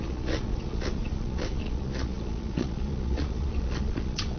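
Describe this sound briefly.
A person biting and chewing crisp romaine lettuce wrapped around grilled cuttlefish: wet crunches and clicks of chewing.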